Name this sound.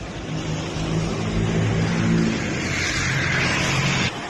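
vehicle engine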